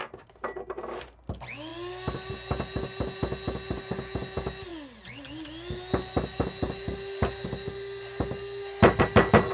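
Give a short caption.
Electric blade coffee grinder running in four pulses, each spinning up to a steady high whine and winding down, with the beans ticking and rattling against the cup and lid. The grounds are being reground because they were too coarse for espresso.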